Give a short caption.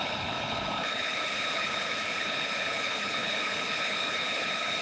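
F-35 jet engine idling on the ground: a steady whine with several high tones over a rushing hiss.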